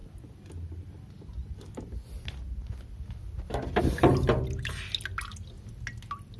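Water dripping and sloshing in a shallow plastic tub as wet turtles are handled and lifted out, with small scattered clicks and a louder burst about three and a half seconds in.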